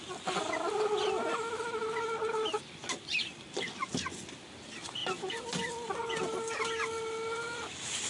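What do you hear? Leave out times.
Domestic hens in a coop giving long, drawn-out calls, one after another, with shorter calls later and a few sharp clicks between. The hens are impatient to be let out of the coop.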